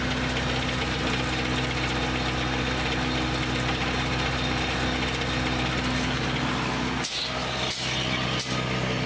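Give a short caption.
Morgan circular sawmill running steadily: its power unit drones at a constant speed with the saw blade turning.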